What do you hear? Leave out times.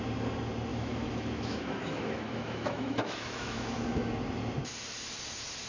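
Carabiner factory machinery: steady machine running and hissing.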